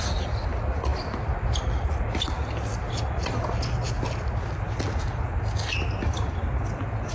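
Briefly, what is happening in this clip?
Tennis rally on an outdoor hard court: sharp, irregular pops of racket strings hitting the ball and the ball bouncing.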